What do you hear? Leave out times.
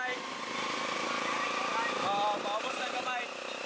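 Street traffic heard from a moving vehicle: motorcycle-type engines running, with long held engine tones that rise and fall slowly as speed changes, and voices at times.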